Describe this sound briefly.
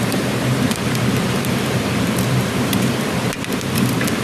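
Wood fire crackling and popping inside a small steel firebox wood stove.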